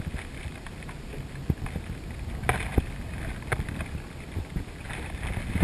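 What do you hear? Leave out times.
Wind buffeting the microphone over a low rumble from a small fishing boat on the water, with scattered light clicks and knocks.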